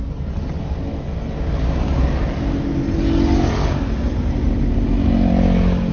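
A car being driven along a road, heard from inside the cabin: a steady low engine and tyre rumble, with the engine's hum growing clearer about halfway through.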